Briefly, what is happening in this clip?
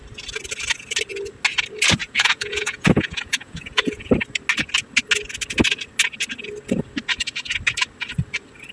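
Handling and fitting of metal bed-frame parts: scattered clicks, knocks and scrapes.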